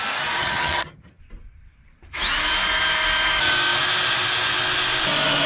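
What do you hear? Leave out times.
Cordless drill driving screws into a plywood shelf.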